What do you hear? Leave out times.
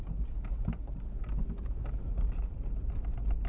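Inside the cabin of a V6 automatic 120-series Toyota Prado crawling in low range over a rough 4WD track: a constant low rumble of engine and tyres, with frequent small knocks and rattles.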